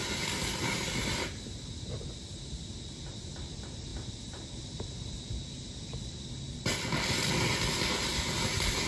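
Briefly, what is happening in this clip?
Stick-welding arc powered by three car batteries wired in series for 36 volts, crackling and hissing as the rod burns. It comes in separate runs.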